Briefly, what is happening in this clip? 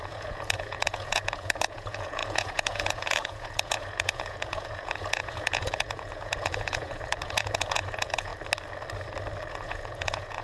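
Mountain bike rolling down a gravel trail, heard from a camera mounted on the bike: continuous tyre crunch on loose stones with dense, irregular rattles and knocks over the bumps.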